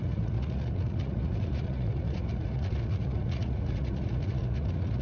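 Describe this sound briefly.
Boeing 737-800's CFM56-7B turbofan engines spooling up to takeoff thrust, heard from a cabin seat over the wing.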